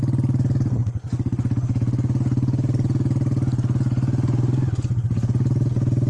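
Small motorcycle engine running steadily while being ridden, heard close up from the seat. The engine sound dips briefly about half a second in, then carries on evenly.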